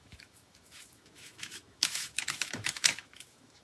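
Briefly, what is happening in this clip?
Wet paper netting being handled, scrunched and pulled apart by hand: short bursts of crinkling and tearing with quiet gaps between them.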